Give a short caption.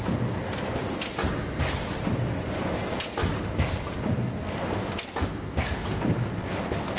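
GC 650/500 automatic plastic thermoforming machine running, a steady mechanical clatter broken by repeated sharp clacks and knocks as it forms, cuts and stacks plastic containers.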